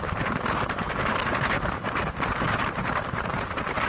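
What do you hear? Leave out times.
Motorboat underway: wind buffeting the phone's microphone over the rush of the engine and water, a steady rough noise without a break.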